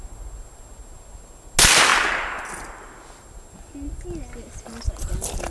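A single rifle shot just under two seconds in: one sharp crack, with its echo dying away over about a second.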